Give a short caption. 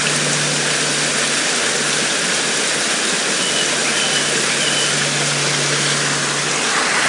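A small woodland brook babbling over mossy rocks and little cascades.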